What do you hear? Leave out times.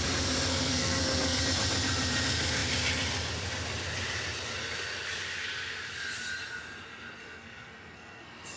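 Amtrak Superliner passenger train rolling past close by.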